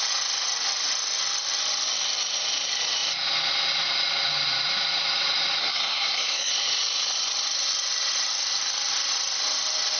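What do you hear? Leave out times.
Homemade wood lathe turning a long wooden blank while a hand chisel cuts into the spinning wood: a steady, loud cutting noise over the machine's even hum.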